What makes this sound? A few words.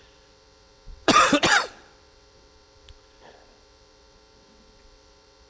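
cough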